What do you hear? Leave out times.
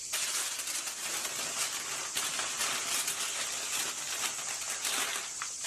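Aluminium foil crinkling and rustling in irregular bursts as it is folded and wrapped by hand.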